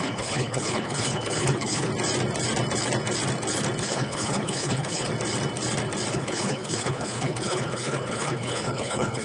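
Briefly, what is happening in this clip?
Double-twisted barbed wire machine running.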